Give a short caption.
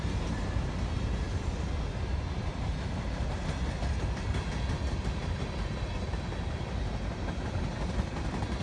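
Freight cars of a long freight train rolling past close by: a steady rumble of steel wheels on rail, with faint thin high ringing tones above it.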